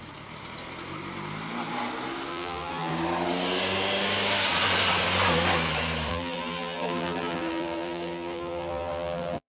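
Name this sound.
rally car engine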